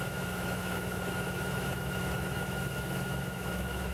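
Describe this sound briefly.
Airmobil 432 pneumatic drilling rig running on compressed air while drilling into the slope. It makes a steady mechanical din with a constant high whine over a low hum.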